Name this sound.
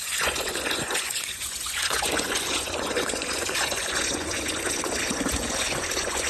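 running water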